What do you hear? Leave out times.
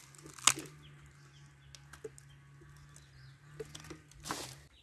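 Dry banana leaves and stalk debris crackling and rustling as a cut bunch of green bananas is handled on the ground.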